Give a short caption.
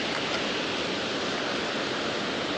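Water rushing steadily through a dam spillway, an unbroken white-water rush.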